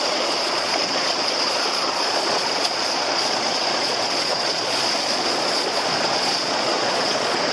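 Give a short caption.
Fast-flowing river water rushing and splashing around an open canoe's hull as it sits on a playwave.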